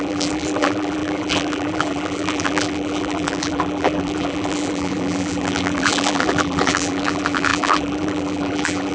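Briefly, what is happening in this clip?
Irregular clicks, taps and light rattles of hard plastic parts and small screws being handled as an ILIFE B5 Max robot vacuum is taken apart, over a steady low hum.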